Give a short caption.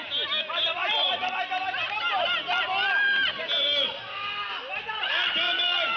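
Several people shouting and talking over one another, loud and continuous, with crowd noise behind.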